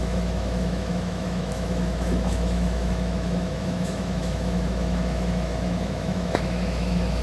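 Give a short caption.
A steady mechanical hum with a low rumble, the running noise of a fan or similar appliance.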